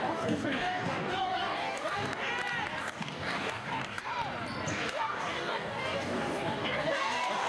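Basketball being dribbled on a hardwood gym floor during a fast break, with a run of short high squeaks and voices echoing in the hall.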